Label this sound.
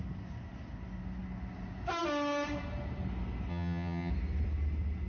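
freight train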